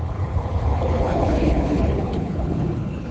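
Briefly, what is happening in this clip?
Freight train hauled by an electric locomotive approaching and passing through the station, its running noise growing steadily louder.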